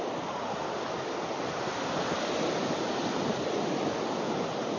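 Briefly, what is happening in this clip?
Ocean surf washing onto a beach.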